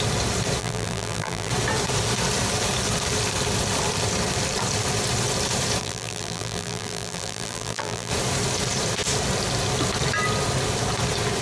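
Chopped ginger, garlic and onion sizzling in oil in a nonstick skillet, with a steady hiss. A wooden spatula stirs them, knocking against the pan a few times.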